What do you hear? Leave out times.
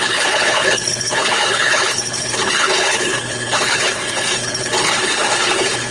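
Drill press running, its twist drill bit cutting into a steel plate to enlarge a hole: a steady motor hum under a harsh scraping cutting noise.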